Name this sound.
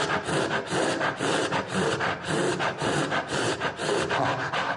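panting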